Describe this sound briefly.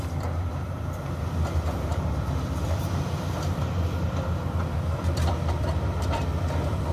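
SANY SY335C excavators' diesel engines running steadily, with a few short bursts of rapid hammering from a hydraulic breaker (jackhammer) pounding asphalt blocks.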